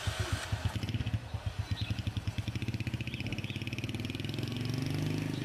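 Honda Win motorcycle engine kick-started: it catches at once and runs with an even, pulsing beat, then revs up and climbs in pitch through the second half as the bike pulls away.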